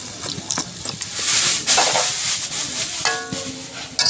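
Liquid pouring into a steel wok, then a metal ladle stirring the mixture and clinking against the wok.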